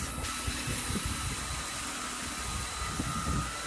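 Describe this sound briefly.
Fire tender's power-take-off-driven fire pump and Isuzu 4KH1 diesel running hard.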